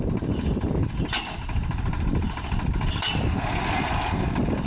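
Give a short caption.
Tractor diesel engine running steadily while it powers a borewell rig that is hauling a stuck submersible motor up out of the bore.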